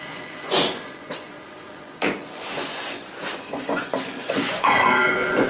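Handling knocks of a wooden block and a metal miter gauge on a table saw's iron top. There are a few light knocks, then a louder metallic clank about four and a half seconds in that rings briefly.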